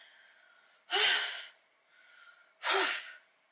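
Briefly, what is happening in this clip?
A woman's short, sharp, breathy vocal bursts with no words.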